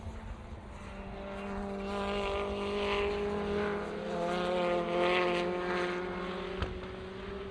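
Two Honda Civic WTCC touring cars pass one after the other through an S-bend, their turbocharged 1.6-litre four-cylinder engines climbing and falling in pitch with the throttle. The sound is loudest about three and five seconds in.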